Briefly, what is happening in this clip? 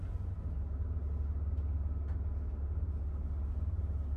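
Steady low rumble of a Fleming motor yacht's diesel engines running under way, heard from inside the pilothouse.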